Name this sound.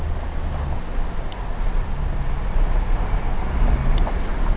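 reversing alarm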